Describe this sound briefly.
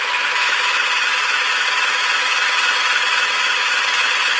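'Play at Home' toy blender switched on, its motor running with a steady, even whir that keeps the same pitch and level.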